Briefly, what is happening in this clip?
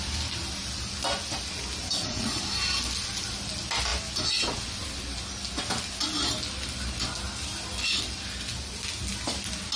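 Steel spatula scraping and clicking on a hot black griddle (tawa) as shallow-fried potato fodi are lifted off and set on a steel plate, over a faint sizzle of oil.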